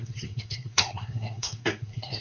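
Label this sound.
shovel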